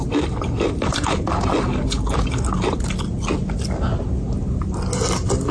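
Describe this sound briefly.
A person chewing and biting a mouthful of rice and grilled pork close to the microphone, with small clicks and scrapes of a plastic fork and spoon against the food container.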